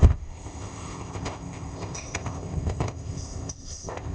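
A sharp knock about a quarter second in, then keys jingling and clicking at a door's knob lock as the room door is locked, over a steady low hum.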